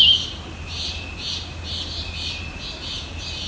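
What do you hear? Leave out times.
Wild birds calling: a fast, repeated chirping throughout.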